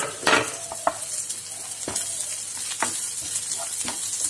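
Chopped onions, green chillies and ginger sizzling in hot oil in a kadai while a wooden spatula stirs and scrapes them around the pan: sautéing. Two louder scrapes near the start, then lighter strokes every half second or so over a steady hiss.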